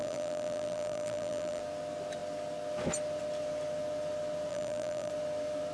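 A few light clicks and ticks of wires being handled and connected on a Fisher & Paykel Smartdrive washing machine stator, the sharpest about halfway, over a steady hum.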